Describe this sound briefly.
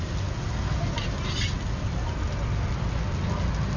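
Metal ladle scooping fried rice out of an iron wok onto a plate.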